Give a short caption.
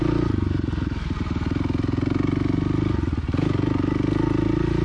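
Kawasaki KLX300R dirt bike's four-stroke single-cylinder engine running under load as it is ridden off-road, its revs rising and falling with the throttle. Occasional knocks and clicks sound over it.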